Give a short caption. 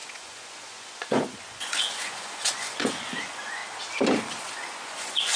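Split firewood logs knocking against one another as they are handled and stacked: a few separate wooden knocks.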